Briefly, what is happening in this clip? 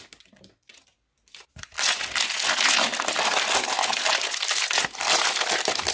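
Foam bead bricks crackling and crunching as they are squeezed and handled, in four long spells with brief pauses between them.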